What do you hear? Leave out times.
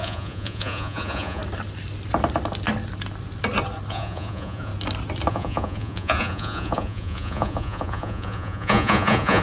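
Shami kebabs shallow-frying in bubbling oil in a pan, with a metal spatula scraping and tapping against the pan as they are turned.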